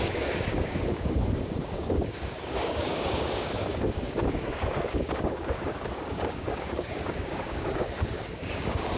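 Wind buffeting the microphone over the rush of waves breaking on a beach.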